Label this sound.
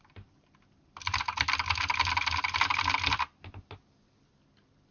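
mechanical keyboard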